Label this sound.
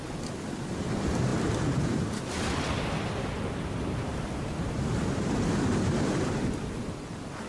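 waves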